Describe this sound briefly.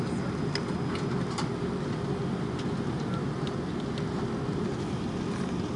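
Airbus A330-300 cabin noise while taxiing.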